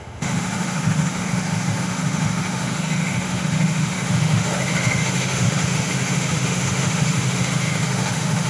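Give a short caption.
Diesel generator set's engine running steadily at constant speed, with a strong low hum under a wide mechanical clatter.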